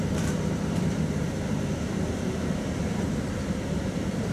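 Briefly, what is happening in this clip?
Inside a LiAZ-5292 low-floor city bus under way: a steady engine drone with road and tyre noise, and a few short clicks from the body.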